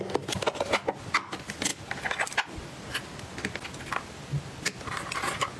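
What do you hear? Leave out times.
Plastic phone cases and paper stationery being handled and packed: an irregular run of light plastic clicks and taps mixed with paper and card rustling.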